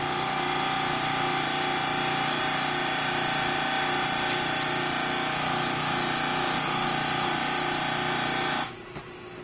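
Bench buffer's spinning cloth wheel polishing a sewing-machine main shaft held against it: a steady rushing whir with a constant hum. About eight and a half seconds in it drops sharply as the shaft is lifted off, leaving the buffer running more quietly.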